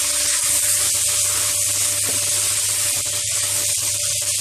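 Pasta with tomatoes and pesto sauce sizzling in a hot non-stick pan while being stirred with a wooden spatula: a steady high hiss with a faint hum beneath it.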